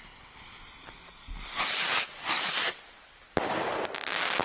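Small skyrockets going off: two loud whooshing rushes of hiss close together about two seconds in, then a sharp bang about three and a half seconds in followed by about a second of rough hissing noise.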